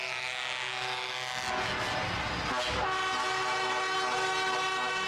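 Truck air horns sounding in long, sustained multi-tone chords, several horns overlapping and changing pitch. A low truck engine rumble joins about one and a half seconds in.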